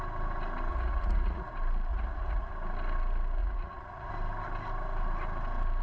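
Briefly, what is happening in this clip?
Polaris RZR side-by-side's twin-cylinder engine running at a steady speed while driving a dirt trail.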